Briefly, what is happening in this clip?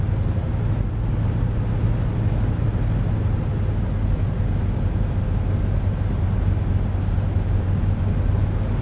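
Radial engines of a 1929 Ford Tri-Motor running in a steady low drone, heard from inside the cabin as the plane comes in to land.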